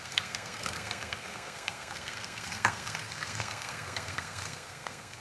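H0-scale model of a PKP Cargo SU46 diesel locomotive running along the layout track and over turnouts: a quiet low hum with many small crackling clicks, one sharper click about two and a half seconds in, easing off near the end.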